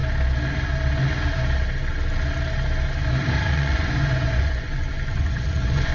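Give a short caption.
Police motorcycle engines idling and running at walking pace, a steady low rumble picked up by a camera mounted on one of the bikes, with the engine note rising and falling a little as the procession stops and creeps forward.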